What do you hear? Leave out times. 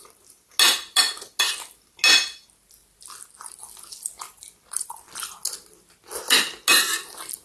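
Metal fork and spoon clinking and scraping against a plate at irregular intervals, with soft chewing between the clinks.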